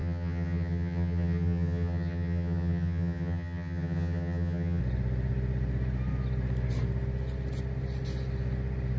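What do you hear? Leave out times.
An engine running at a steady, even speed throughout, a low drone.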